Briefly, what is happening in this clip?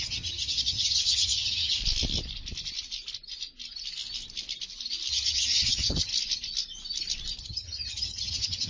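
A flock of European goldfinches twittering continuously, a dense high chatter of many birds that swells and fades. Several short low thumps break in.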